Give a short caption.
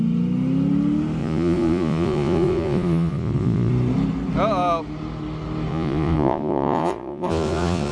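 A Fox-body Mustang's engine launching off a drag-strip line and accelerating hard, its pitch climbing and dropping back at each gear change before it fades away.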